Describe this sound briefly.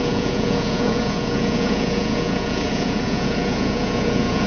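Eurocopter EC155B helicopter running on the ground: the steady whine of its twin turboshaft engines over the rush of the turning main rotor.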